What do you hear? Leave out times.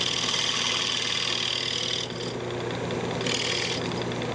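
Gouge cutting a spinning maple blank on a wood lathe, rounding over its edge: a steady hiss of shavings over the lathe motor's hum. The cutting hiss breaks off briefly several times as the tool lifts from the wood.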